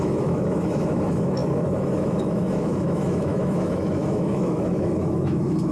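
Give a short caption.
Gas burner of a crucible melting furnace running with a loud, steady rushing noise.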